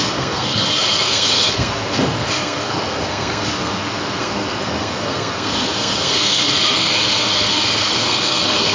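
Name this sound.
scaffold plank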